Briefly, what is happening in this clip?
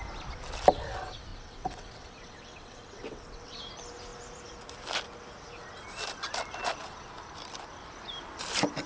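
Hands-on food preparation: irregular knocks and clicks of utensils and kitchenware.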